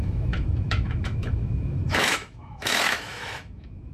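Ratchet wrench clicking in two quick bursts, after a few light tool clicks, as a jackshaft bolt on the electric dirt bike's frame is loosened.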